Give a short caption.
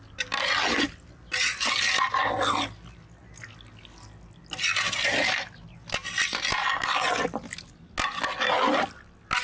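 Large aluminium pot of chicken parts being mixed into a thick spice masala with a long spoon, in repeated wet, scraping strokes with sharp knocks of the spoon against the pot.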